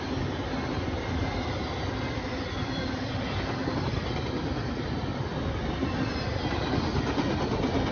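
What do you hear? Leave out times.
Freight train's mostly empty double-stack intermodal well cars rolling past close by: a steady noise of steel wheels on the rails, with runs of clicking over the rail joints.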